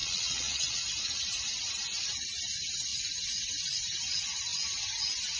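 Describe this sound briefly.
A steady, high-pitched hiss.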